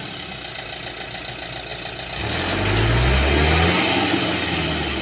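Diesel engine of a tipper truck stuck in mud, running low and then revving up about two and a half seconds in, its pitch rising and holding before easing off near the end, as it strains to drive the truck out of the mud.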